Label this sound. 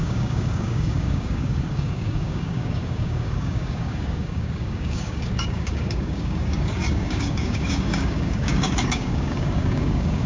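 spoon stirring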